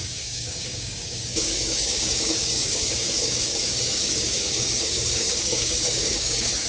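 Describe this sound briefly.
Steady hissing noise with a faint low hum underneath.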